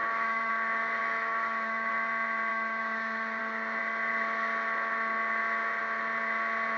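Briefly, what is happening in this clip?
Model boat's motor running with a steady, even whine.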